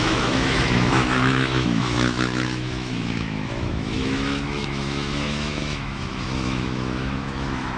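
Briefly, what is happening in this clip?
Car engines revving up and down again and again.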